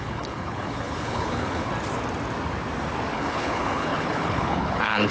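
Road traffic running steadily along the street, a passing vehicle growing gently louder towards the end.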